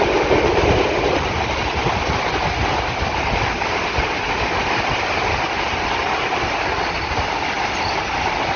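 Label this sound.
ocean surf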